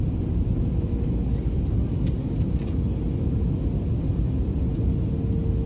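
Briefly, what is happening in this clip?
Steady cabin noise of an airliner in flight: a low rumble of engines and airflow, with a faint hum that comes and goes.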